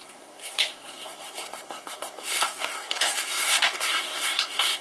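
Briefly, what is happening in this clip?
A 15 cm square sheet of origami paper being folded by hand: irregular rustling and crinkling, with sharp short swipes as the folds are pressed and creased, and brief quieter pauses between.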